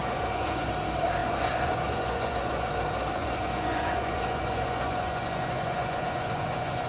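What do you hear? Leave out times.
Bridgeport CNC milling machine running, its spindle turning a cutter into a magnesium carburettor adapter plate: a steady whine over a low hum, with a few brief louder swells.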